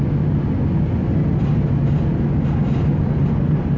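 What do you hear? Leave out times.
Tatra KT8D5 tram pulling away and gathering speed.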